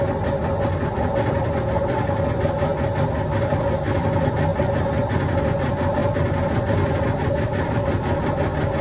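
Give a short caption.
Indesit front-loading washing machine running with a steady hum.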